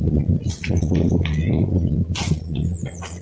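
Outdoor ambience: irregular low rumbling on the microphone, loudest at the start, with faint high chirps of small birds scattered through it.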